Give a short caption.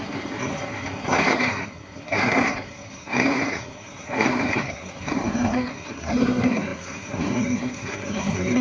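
Horizontal milling machine's toothed disc cutter cutting clutch teeth into a metal workpiece.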